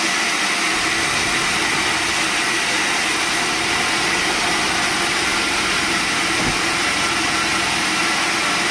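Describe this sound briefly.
Band sawmill running steadily, its blade cutting lengthwise through a softwood log, with a high steady whine over the machine noise and a few faint knocks.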